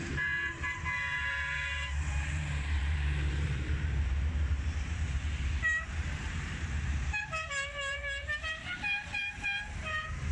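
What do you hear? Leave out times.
Diesel farm tractors running as they drive past one after another, a steady low engine rumble.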